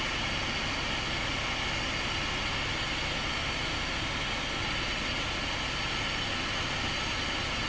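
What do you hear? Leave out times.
Steady engine drone and rushing air heard inside an airplane cabin in flight, with a faint high whine.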